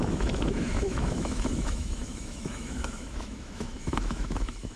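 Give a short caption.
Knolly mountain bike ridden over dirt singletrack: a steady rumble of tyres and frame.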